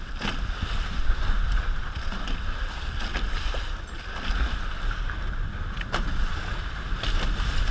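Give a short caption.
Wind rumbling on a head-mounted GoPro and water rushing past the hulls of a Hobie 16 catamaran under sail, with scattered clicks and knocks as the sheets are worked.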